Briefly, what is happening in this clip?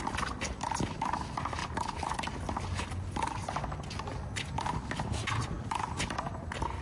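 A handball rally: the rubber ball is slapped by hands and smacks off the wall and the court again and again in a quick, uneven string of sharp knocks.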